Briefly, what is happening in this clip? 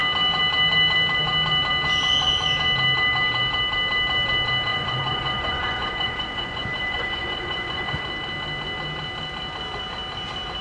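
Dutch level-crossing warning bell ringing steadily while the crossing is closing.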